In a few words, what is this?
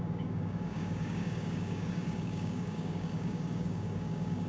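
hot air gun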